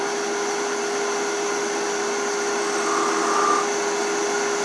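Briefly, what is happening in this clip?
Wood lathe running with a steady hum that starts abruptly, while a small pointed turning tool makes short, intermittent cuts on the thin spinning finial tip of a wooden ornament.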